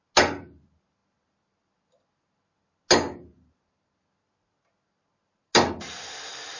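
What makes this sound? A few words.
drill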